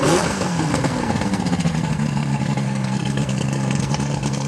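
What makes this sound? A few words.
outboard motor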